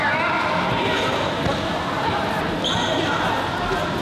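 Karate students training on mats in a large, echoing sports hall: a murmur of voices with scattered thumps of feet and strikes. A brief high-pitched call sounds just before three seconds in.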